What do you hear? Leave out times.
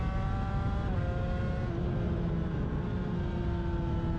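Aprilia RS250's two-stroke V-twin racing engine at full throttle, its pitch climbing through each gear and dropping sharply at several upshifts.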